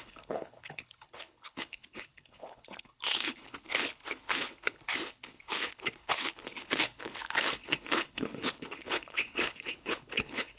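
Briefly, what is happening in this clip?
Close-miked chewing of crisp battered fried food: a fried chicken foot or a cheese stick crunching between the teeth in a steady run of crackly bites.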